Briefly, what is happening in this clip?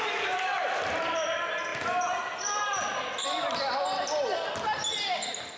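Basketball game in a large sports hall: a ball bounces repeatedly on the wooden court as players dribble, among continual shouted calls from players and spectators.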